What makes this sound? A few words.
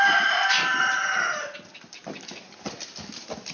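rooster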